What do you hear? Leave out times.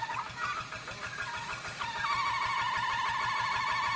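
Hand tractor's single-cylinder diesel engine chugging steadily under load as it churns through a muddy paddy field.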